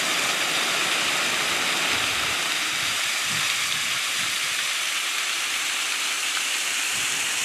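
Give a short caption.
Water from a small waterfall pouring off a rock ledge and splashing into a rock pool, a steady rushing hiss.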